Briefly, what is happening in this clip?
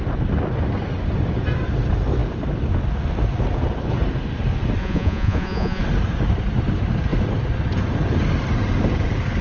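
Honda CRF250L's single-cylinder engine running at road speed under heavy wind and road noise, slowing gradually through traffic.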